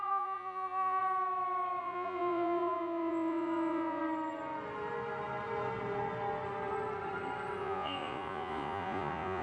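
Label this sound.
siren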